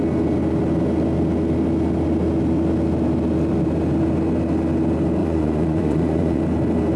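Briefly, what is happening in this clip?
Steady cabin drone of a Boeing 737-800 in flight, heard inside the cabin by the wing: the rumble of its CFM56-7B turbofans and the airflow, with a steady hum on top.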